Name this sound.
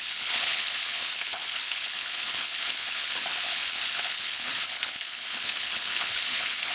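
frying food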